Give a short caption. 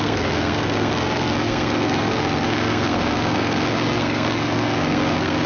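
Loud, steady engine drone with a constant hum that does not change in pitch or level.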